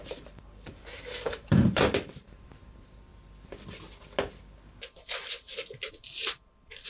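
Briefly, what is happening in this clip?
Hardback books handled and shifted on a wooden stack.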